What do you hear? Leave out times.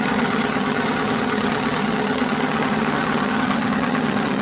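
Motor cutter's engine running steadily under way, heard up close during an engine inspection.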